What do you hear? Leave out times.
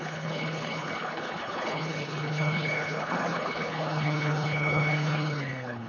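Royal commercial upright vacuum cleaner running over carpet: a steady motor hum with a high-pitched whine.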